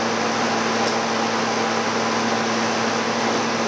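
Brewery chiller running: a steady, loud hiss with a constant low hum under it.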